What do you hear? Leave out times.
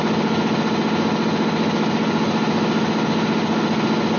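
CNC hot-wire EPS foam cutter running, its motor-driven axes moving the wire carriage along the ball screw at a constant pace: a steady mechanical hum made of several fixed tones.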